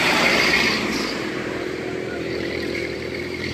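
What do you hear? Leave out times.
Road traffic passing close by.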